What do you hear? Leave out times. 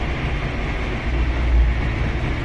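Ursus C-360 tractor's four-cylinder diesel engine running steadily while driving, heard from inside the cab, with a steady high whine over the engine drone.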